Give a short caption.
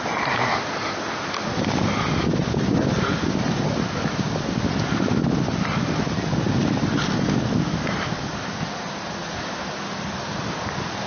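Wind buffeting a microphone outdoors.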